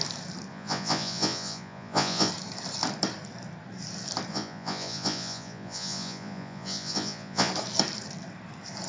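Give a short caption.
Wooden spatula stirring green chillies and gram flour in an unheated nonstick pan.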